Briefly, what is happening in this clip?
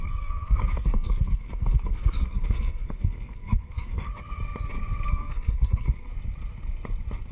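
Downhill mountain bike clattering and rattling over a rough, rocky dirt trail at speed, with wind and rumble on the microphone.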